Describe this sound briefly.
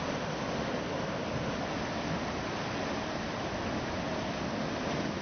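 Sea surf washing and breaking over rocks: a steady loud rush of water with no single wave standing out.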